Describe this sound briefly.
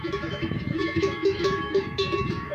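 Many cowbells worn by a grazing herd of cows ringing together, a steady overlapping clang of several different pitches.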